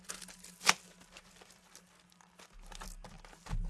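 Plastic wrap being torn and crinkled off a sealed box of 1991 Pro Line Portraits trading cards, with a few sharp crackles in the first second and softer rustling after. A dull thump near the end.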